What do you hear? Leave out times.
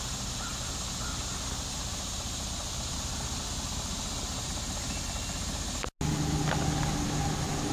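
Steady outdoor background hiss with a low hum.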